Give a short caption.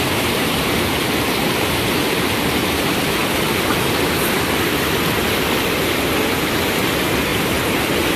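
Whitewater river rapids rushing steadily over boulders.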